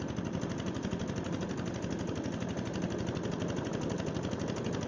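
Kubota DC688Q rice combine harvester, fitted with a DC95 engine, running steadily while harvesting, with a fast, even clatter from its engine and threshing gear.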